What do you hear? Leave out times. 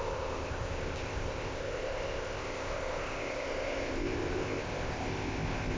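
Seibu 2000 series electric train pulling away and accelerating, heard inside the car: the traction motor and gear whine rises steadily in pitch as the train gathers speed.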